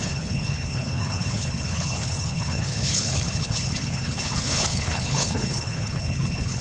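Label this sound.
ambience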